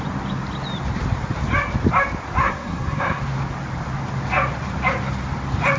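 A dog whimpering in short, high yips: about eight in all, a run of four starting about one and a half seconds in and another four a little later. A steady low hum lies underneath.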